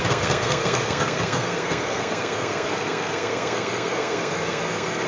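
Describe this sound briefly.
Model four-stroke hit-and-miss engine with hot-tube ignition running with a rapid clatter, over the steady hiss of the soldering-lamp burner that heats its hot tube.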